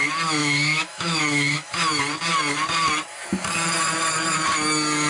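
Handheld rotary tool grinding wooden filler blocks with a conical bit: a motor whine whose pitch repeatedly sags and recovers as the bit bites into the wood, with a brief dip about three seconds in.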